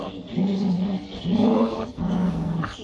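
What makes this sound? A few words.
dog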